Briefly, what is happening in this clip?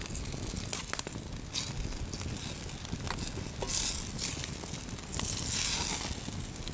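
Wood campfire crackling.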